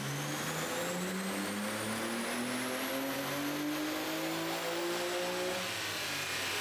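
BMW M3 (G80)'s twin-turbo S58 inline-six making a full-throttle pull on a chassis dyno: the engine note climbs steadily in pitch for about six seconds, with a faint high whine rising with it, then drops away as the throttle is lifted.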